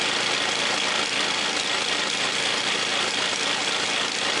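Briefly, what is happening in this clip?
Briggs & Stratton 250cc single-cylinder engine on a Craftsman 22-inch snow thrower running steadily after an engine and carburetor rebuild.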